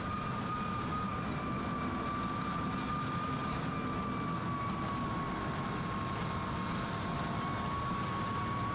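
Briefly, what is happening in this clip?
John Deere 6155R tractor's diesel engine running steadily under load as its front snowplow pushes snow along the road.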